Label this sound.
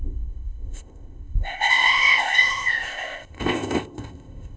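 rooster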